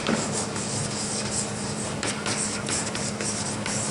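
Chalk writing on a blackboard: faint scratching strokes with several sharp taps of the chalk against the board, over a steady low hum.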